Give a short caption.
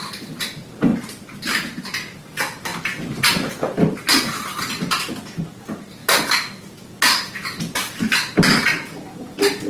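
Kittens' paws and claws tapping and scrabbling on a hardwood floor as they run, jump and land: a steady stream of irregular sharp taps with a few louder thumps.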